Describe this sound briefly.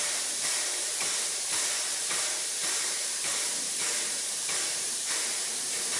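Harz narrow-gauge 2-10-2T steam locomotive 99 7247-2 starting its train under full power with its wheels slipping.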